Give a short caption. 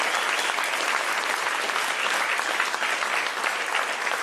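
Audience applauding steadily.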